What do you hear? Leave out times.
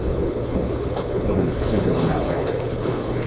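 Steady low hum of a running drum fan (air mover), with faint voices in the background.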